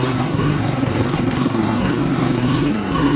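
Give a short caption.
Motorcycle engine running steadily under way, with wind noise.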